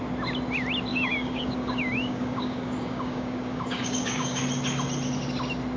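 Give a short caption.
A songbird singing two long runs of quick, warbling phrases, with a brief, very high, thin call in between, over a steady low hum.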